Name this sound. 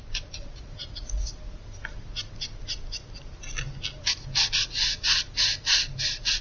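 marker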